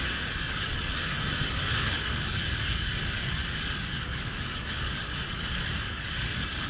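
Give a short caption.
Small motorboat under way: its motor running steadily.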